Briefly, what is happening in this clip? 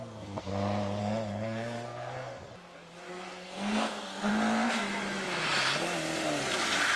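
Small rally cars' engines revving hard on a snowy stage.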